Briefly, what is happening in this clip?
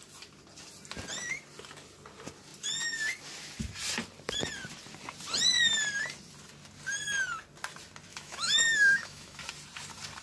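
Newborn kittens mewing over and over.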